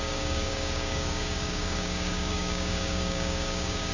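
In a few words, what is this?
electrical hum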